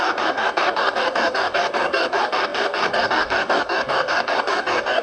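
P-SB7 spirit box sweeping through radio stations: a steady hiss of static chopped into rapid, even pulses several times a second.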